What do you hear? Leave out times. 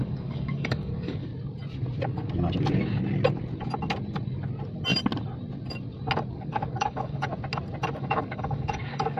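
Steel wrench clicking rapidly as a rusty castle nut is turned off a tie-rod end stud, with a sharp metallic click on each short swing.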